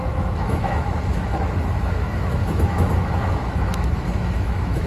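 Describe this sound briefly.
Electric express train running along the line, heard from inside the front car: a steady rumble of wheels on rails. A mid-pitched hum swells and fades a few times.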